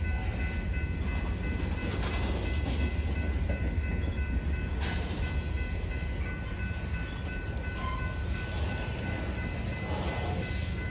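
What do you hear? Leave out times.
Union Pacific freight train's covered hopper cars rolling past close by: a loud, steady rumble of steel wheels on rail, with a thin steady high whine over it.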